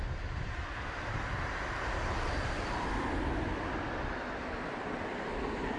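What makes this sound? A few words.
vehicle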